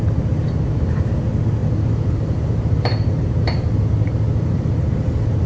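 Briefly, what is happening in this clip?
Glass clinks as soju is poured from a green glass bottle into small shot glasses.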